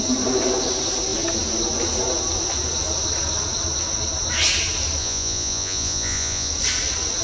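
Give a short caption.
Steady high-pitched drone of insects in the forest.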